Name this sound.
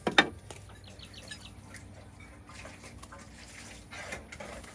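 poultry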